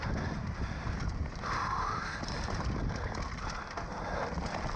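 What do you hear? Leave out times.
Mountain bike running fast down a dirt forest trail: wind rushing over the microphone, tyres on dirt and leaves, and the bike rattling and clicking over roots and rocks.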